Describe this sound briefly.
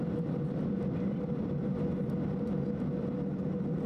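Steady cabin noise of an Airbus A380-842 airliner at cruise: an even rush of airflow with a constant low hum, unchanging throughout.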